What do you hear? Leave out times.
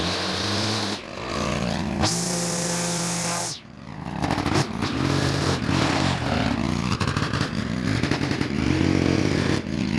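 Stihl gas string trimmer running, its engine revving up and dropping back repeatedly as the spinning line edges grass along a concrete sidewalk, with stretches of high hiss from the cutting line.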